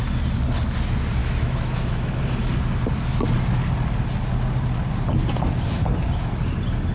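An engine running steadily at a low, even pitch, with a few short, sharp knocks between about two and a half and six seconds in.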